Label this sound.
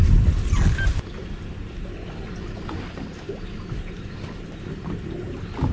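wind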